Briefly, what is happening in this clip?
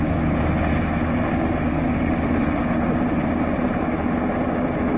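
US Coast Guard Jayhawk rescue helicopter flying away: steady rotor and turbine noise.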